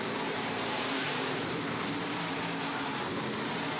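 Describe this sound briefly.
A field of dirt-track stock cars racing, many engines running hard together in a steady, loud, dense drone.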